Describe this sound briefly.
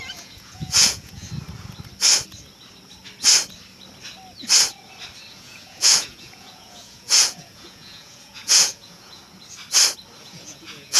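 Kapalbhati pranayama breathing.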